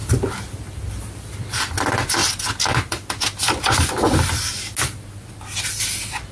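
Pages of a hardcover picture book being turned by hand: a run of paper rustling and crinkling, with one sharp snap about four and a half seconds in as the page flips over, then a softer rustle.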